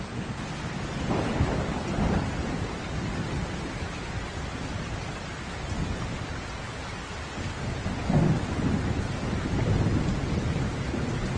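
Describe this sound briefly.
Heavy rain falling steadily on a sheet-metal roof, with rolls of thunder rumbling several times.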